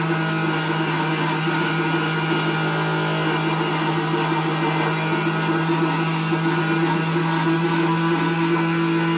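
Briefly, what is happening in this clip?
Mortar cube vibration machine running: an electric motor belt-drives the vibrating table, shaking the mortar-filled cube mould to compact it and drive out air bubbles.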